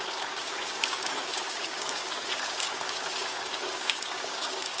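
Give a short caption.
Heavy summer rain falling steadily, a constant hiss with many close drops ticking through it.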